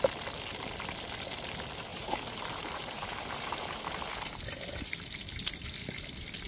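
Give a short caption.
Steady rush of flowing river water.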